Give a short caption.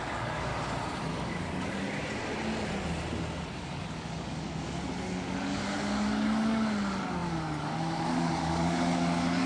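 A line of heavy trucks driving past, their diesel engines running and pulling away over steady traffic noise.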